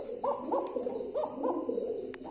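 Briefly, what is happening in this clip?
Domestic pigeons cooing continuously, a steady run of repeated coos overlapping one another.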